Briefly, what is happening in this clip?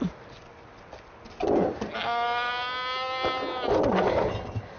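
A goat bleating.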